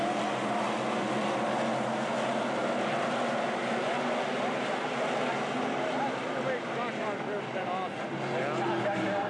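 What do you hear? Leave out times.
A pack of dirt-track stock cars racing, several V8 engines running hard at once, their pitch rising and falling as drivers lift and get back on the throttle through the turns.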